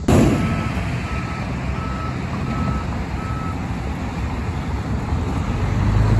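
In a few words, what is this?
diesel locomotive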